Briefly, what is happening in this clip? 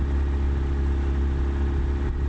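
Motorcycle engine heard from the rider's seat, with wind and road noise.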